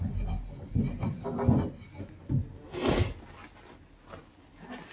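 Light irregular rubbing and knocking of a steel plane iron being handled on a diamond sharpening plate, then a short swish about three seconds in as the iron is wiped with a cloth.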